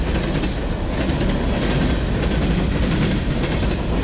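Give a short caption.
Freight train of covered hopper cars rolling past close by: a steady rumble of steel wheels on rail with rhythmic clicking over the rail joints.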